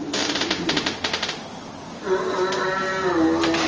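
A rapid fluttering burst of clicks, then about two seconds in a long, wavering animal call that drops in pitch at the end.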